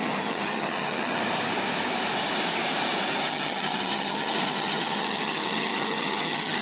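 Steady rush of creek water over a concrete ford, with a Mazda CX-7 SUV driving slowly through it, its tyres sloshing and splashing through the shallow water. It gets a little louder toward the end as the car nears.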